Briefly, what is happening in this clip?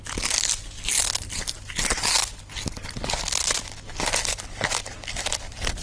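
A cat chewing a small whole fish.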